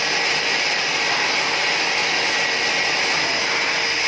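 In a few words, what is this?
machine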